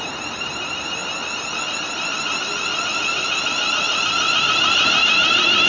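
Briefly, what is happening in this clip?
London Midland Class 350 Desiro electric multiple unit moving along the platform. Its traction motors give a high whine in several steady tones, growing louder as the train comes close.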